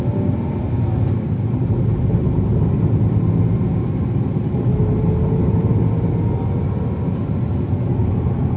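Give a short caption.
On-board sound of a 2010 NABI 40-foot transit bus's Cummins ISL9 diesel engine and ZF Ecomat automatic transmission running: a steady low rumble with faint whines that slowly rise and fall in pitch.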